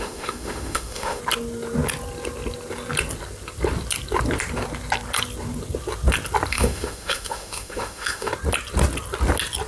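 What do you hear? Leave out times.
Close-miked ASMR eating sounds of a man eating a mutton curry and rice meal by hand.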